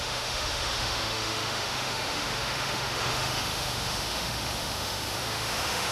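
Diesel engines of fire trucks running as a convoy drives past, a steady low engine drone with road and tyre rush over it.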